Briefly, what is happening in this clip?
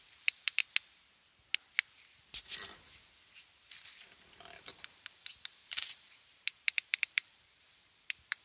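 Sharp little plastic clicks, singly, in pairs and in quick runs, from the buttons of an aftermarket Suzuki Ignis remote central-locking key fob being pressed over and over. No lock actuator answers: with the driver's door left open, the car will not lock.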